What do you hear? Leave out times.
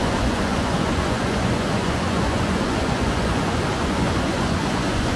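White water pouring over a small weir and rushing down a stream.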